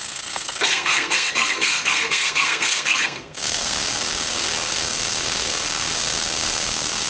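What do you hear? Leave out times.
Flat hand file rasping back and forth across a steel katana blade in rapid strokes, evening out its surface. The filing comes in several stretches with brief breaks between them.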